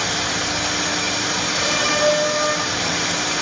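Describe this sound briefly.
Spindles of a four-spindle 1325 CNC wood router running and cutting particle board: a steady hiss and whine.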